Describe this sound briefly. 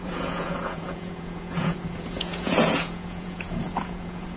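Green felt-tip marker drawn lightly across paper in short, faint strokes.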